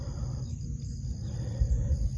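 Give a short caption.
A steady outdoor chorus of insects, crickets by their sound.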